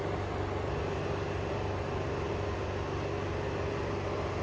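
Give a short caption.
A steady engine-like hum running evenly throughout, with no distinct events standing out.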